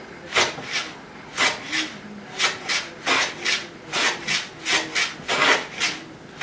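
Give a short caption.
Hand plane shooting a 45-degree mitred edge on a shooting board.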